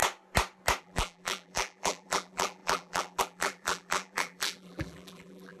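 One person clapping their hands: a steady run of sharp claps, about three a second and getting slightly faster, that stops about five seconds in.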